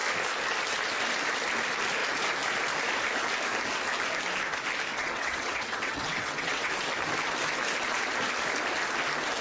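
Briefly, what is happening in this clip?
Large audience applauding, a dense, steady clapping that holds at the same level throughout.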